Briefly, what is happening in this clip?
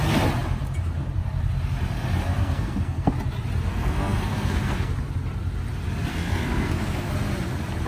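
2018 Toyota 4Runner TRD Off-Road's 4.0 L V6 engine running as the truck crawls over rock.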